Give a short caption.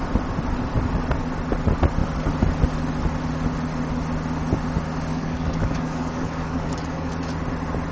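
A car in motion: a steady engine hum with rough, irregular low road rumble.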